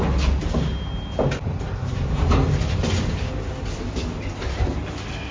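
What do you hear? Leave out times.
Passenger elevator car travelling.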